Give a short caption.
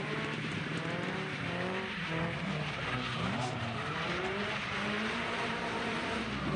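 A car engine revving up and down again and again while the tyres squeal through a long drift.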